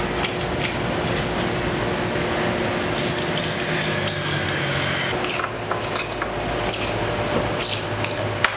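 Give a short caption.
Workshop ambience.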